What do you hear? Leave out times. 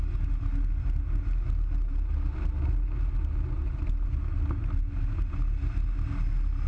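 Airflow over a wing-mounted camera on a Wills Wing Falcon 3 hang glider in flight: steady, loud, low-pitched wind noise with no breaks.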